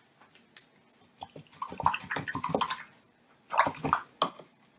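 A paintbrush being rinsed in a jar of water: splashing and clicking in two bouts, the first starting about one and a half seconds in, the second shorter, around four seconds in.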